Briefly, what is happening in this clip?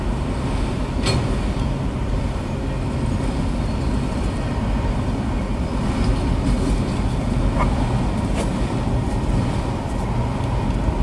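Autorack freight cars rolling past: a steady low rumble of steel wheels on the rails.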